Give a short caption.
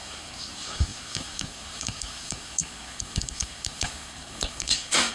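Pages of a small paper flip book flicking off a thumb.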